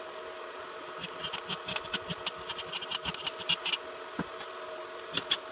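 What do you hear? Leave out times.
Stick (arc) welding.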